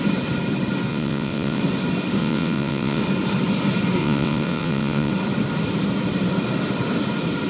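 Union Pacific freight cars (covered hoppers and a tank car) rolling past on the rails: a steady rumble of steel wheels on track, with a faint steady ringing from the wheels.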